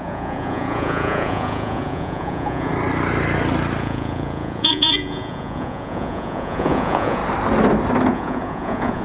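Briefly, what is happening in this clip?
Car driving on a road: steady road and engine noise that swells and fades.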